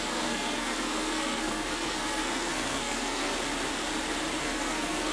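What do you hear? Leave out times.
Steady mechanical hum and hiss of background noise.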